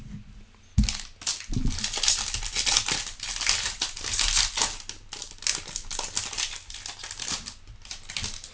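Foil wrapper of a Select Soccer trading-card hobby pack being torn open and crinkled by hand: a dense run of crackling and tearing, starting with a thump about a second in.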